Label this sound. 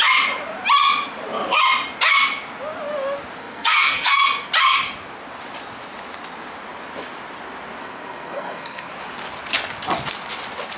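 dog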